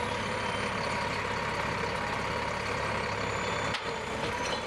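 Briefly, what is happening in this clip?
Automated side-loading garbage trucks at work.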